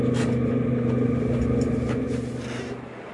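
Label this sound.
drone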